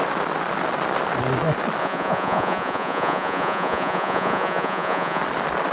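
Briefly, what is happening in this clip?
Heavy rain falling steadily in a downpour, an even hiss that does not let up.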